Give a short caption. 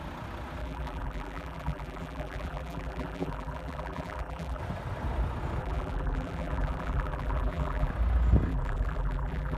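Heavy trucks' engines running on a show ground.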